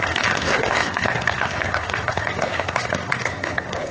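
An audience applauding: faint, scattered hand claps that thin out and stop near the end.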